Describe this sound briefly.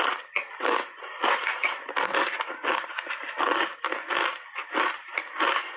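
Ice cubes coated in matcha powder being chewed up close, a dense, irregular run of sharp crunches.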